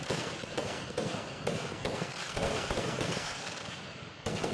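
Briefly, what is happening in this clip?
#Watt 'Say Watt' consumer fireworks cake firing: rapid runs of launch shots and bursting bangs. They come in five volleys that each start suddenly and trail off, with short lulls between them.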